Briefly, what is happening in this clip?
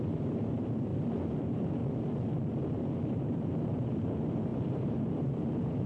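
Deep, steady roar of a large waterfall: an unbroken rush of heavy falling water.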